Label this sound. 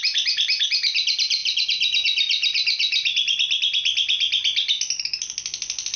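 lovebird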